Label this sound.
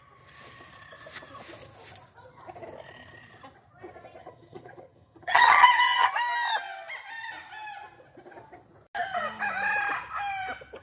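rooster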